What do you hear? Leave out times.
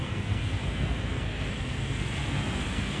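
Road traffic on a busy street.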